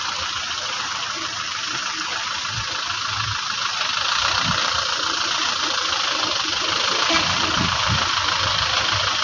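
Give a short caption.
A car on the move, heard from inside.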